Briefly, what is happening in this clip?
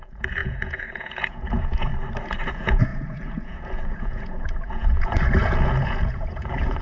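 Muffled underwater sound while swimming: water rushing and sloshing, with scattered sharp clicks and knocks.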